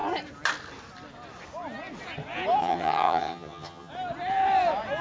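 A softball bat striking a pitched ball with one sharp crack about half a second in. Loud shouting from players follows.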